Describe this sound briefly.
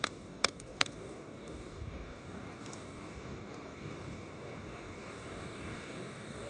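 A mountain river flowing: a steady rushing of water.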